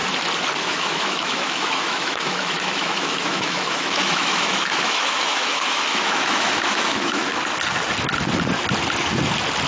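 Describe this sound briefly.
Muddy rainwater runoff rushing down a lane in a shallow sheet, a steady rush of flowing water.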